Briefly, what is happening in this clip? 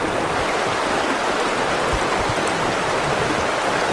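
Steady rush of flowing river water.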